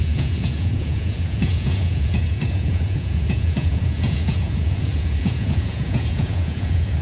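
Freight train of open wagons rolling past, a steady low rumble with wheels clicking irregularly over rail joints.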